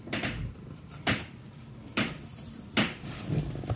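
A few short, light knocks and taps, about one a second: the sound of dough pieces being laid in a cast-iron frying pan and its heavy lid being handled.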